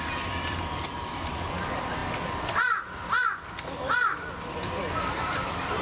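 A capybara gnawing on a wooden branch, its incisors scraping the bark in small scattered clicks. A crow caws three times in the middle.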